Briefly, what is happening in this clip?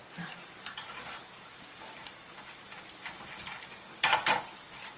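Forks and dishes clinking now and then at a table.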